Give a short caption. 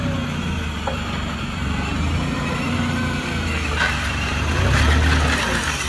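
Radio-controlled model forklift (a converted Bruder Linde) driving with a load, giving a low steady hum.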